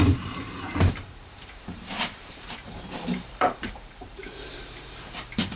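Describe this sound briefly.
Metal clicks, clinks and knocks as a cross-slide drill press vise is handled and its crank handle turned.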